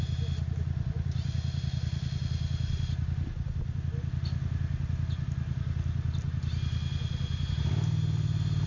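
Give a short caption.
ATV (quad) engine running at a steady idle, with a thin high whine coming and going.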